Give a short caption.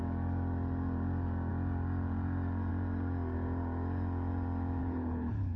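Can-Am ATV engine running under steady throttle.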